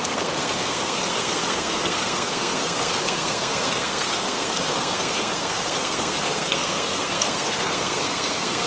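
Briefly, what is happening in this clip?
Steady rain-like hiss, even and unbroken throughout.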